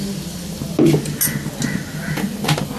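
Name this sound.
kadai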